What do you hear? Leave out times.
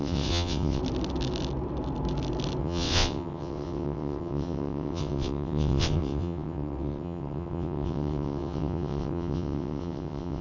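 Steady engine and tyre noise of a car driving on a wet road, heard from inside the cabin, with a few short sharp rattles or knocks.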